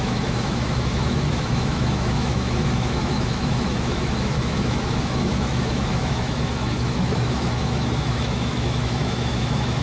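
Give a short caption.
Bashsea aquarium sump running: a steady low hum from its pumps, with water and air churning in the foaming protein skimmer.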